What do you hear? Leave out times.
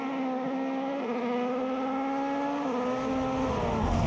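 Rally car coming flat out down a gravel forest stage.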